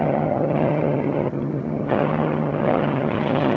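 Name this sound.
jet aircraft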